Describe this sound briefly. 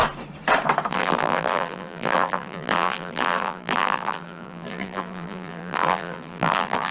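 Repeated hammer and bar blows on an aluminum extrusion lying on a concrete floor, knocking chunks of debris loose from it.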